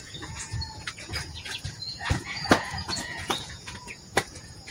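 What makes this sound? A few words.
plant pots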